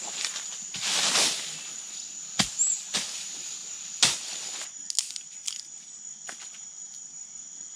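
Insects trilling steadily at a high pitch. In the first half come several sharp knocks and a short rustling swish, followed by a few lighter clicks.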